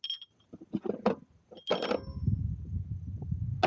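Metal spacer brackets clinking and clanking against the tractor's front toolbox mount as they are worked into place by hand, with a louder ringing clank about two seconds in. It gives way to a low scraping as the spacers slide into the mount, and a single sharp knock near the end.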